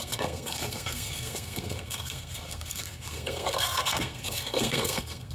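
Accordion-folded paper rustling and crackling as it is handled, with a few crisp crackles near the start and a denser cluster about four to five seconds in.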